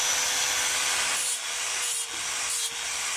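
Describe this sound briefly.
Electric angle grinder running, its abrasive disc grinding and shaping water buffalo horn: a steady motor whine over a rough grinding hiss.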